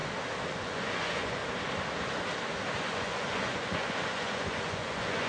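Waterfall's falling water making a steady, even rushing noise.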